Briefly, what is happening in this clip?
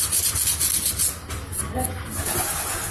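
Sandpaper rubbing back and forth on the rusty metal housing of an old bike's disc horn, scouring off rust, with a few short pauses between runs of strokes. A steady low hum sits underneath.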